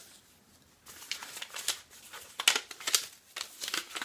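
Packaging crinkling and rustling in irregular bursts as it is handled, starting about a second in.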